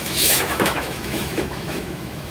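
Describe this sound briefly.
Scattered light knocks and clicks of objects being handled.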